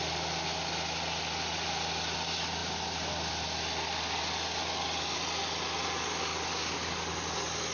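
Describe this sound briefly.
Plasser & Theurer track tamping machine running steadily, a constant diesel hum with an even hiss over it.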